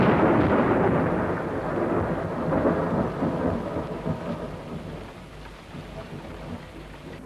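Heavy monsoon rainstorm with a long roll of thunder, loud at first and dying away over about six seconds. The storm noise swells again just before the end.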